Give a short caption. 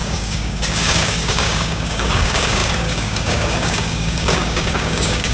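Case CX160C hydraulic excavator's diesel engine running steadily while its bucket and thumb tear into a wooden outbuilding.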